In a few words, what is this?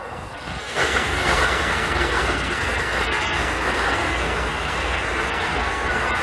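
train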